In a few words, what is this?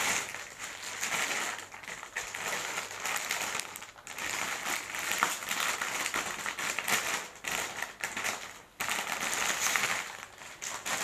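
plastic packaging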